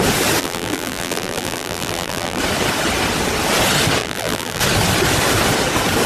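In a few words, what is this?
wire tying machine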